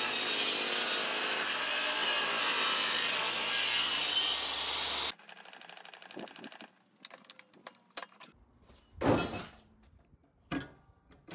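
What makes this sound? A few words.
table saw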